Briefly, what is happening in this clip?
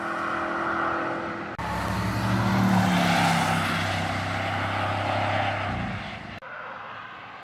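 Cars driving past on a race track one after another, each engine rising to a peak and fading, its pitch gliding down and up as the car brakes and accelerates through the corners.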